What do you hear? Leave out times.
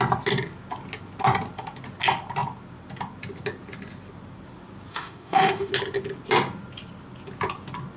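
Small toy tanks and jets being picked up, set down and slid across a hard surface by hand: scattered light clicks and clacks with short scraping rasps.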